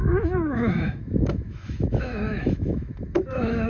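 A man groaning and grunting with effort as he strains to push off a wheelbarrow that has him pinned to the ground, with scuffling and a sharp knock late on.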